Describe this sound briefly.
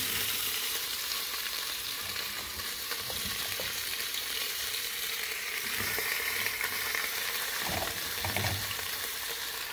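Pork ribs and pork belly pieces sizzling as they sear in the bottom of an open pressure cooker.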